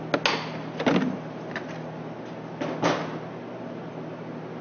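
Compression tester hose and its metal fittings being handled over an engine bay, giving a few sharp clacks and rattles, about four in all, over a steady low hum.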